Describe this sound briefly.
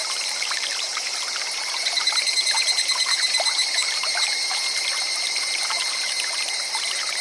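Forest stream babbling steadily.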